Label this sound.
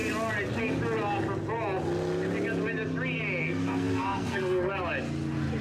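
race car engine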